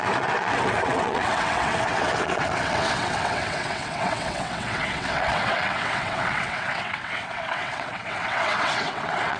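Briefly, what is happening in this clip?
SUV on off-road tyres driving slowly over bare rock and dirt: a steady rushing noise of engine and tyres that fades as it pulls away.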